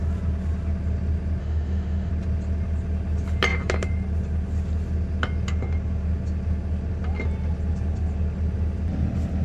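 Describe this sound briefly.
An engine idling steadily, with a few sharp metal clinks of a long wrench on the wheel nuts.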